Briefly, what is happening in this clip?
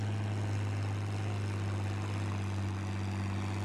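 International Harvester 460 tractor engine running steadily under heavy load while pulling a weight-transfer sled.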